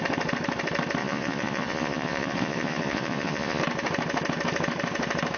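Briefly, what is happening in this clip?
Retrol 16cc single-cylinder model diesel stationary engine, with mechanical injection and compression ignition, running steadily at a fast, even firing beat. Its governor holds the speed without hunting up and down.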